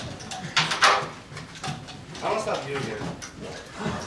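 Indistinct chatter of students' voices in a classroom, with two sharp knocks close together about a second in.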